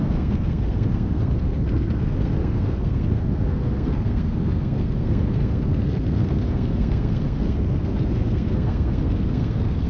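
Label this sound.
wind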